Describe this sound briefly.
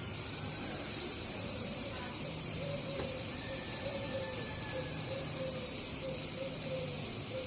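Cicadas shrilling in a steady, unbroken high-pitched chorus.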